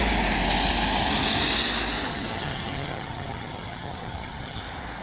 Sound effects > Vehicles
car sunny 14
A recording of a car passing by on Insinöörinkatu 41 in the Hervanta area of Tampere. It was collected on November 12th in the afternoon using iPhone 11. The weather was sunny and the ground was dry. The sound includes the car engine and the noise from the tires on the dry road.
engine, vehicle, car